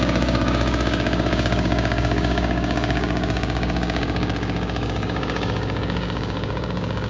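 An engine running steadily at a constant speed, its loudness easing off slightly over the seconds.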